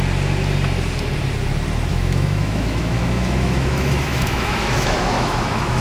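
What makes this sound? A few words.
car engine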